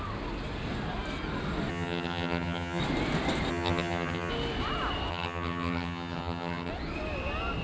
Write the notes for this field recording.
christmas market, violent fairground rides